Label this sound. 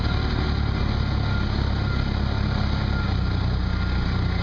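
vehicle engine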